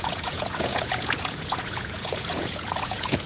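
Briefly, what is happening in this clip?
Small rocky woodland stream trickling and splashing over stones.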